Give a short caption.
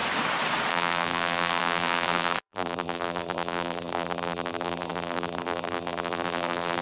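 Shallow rocky stream rushing and splashing over rocks, a steady water noise whose loudness steps up or down a few times.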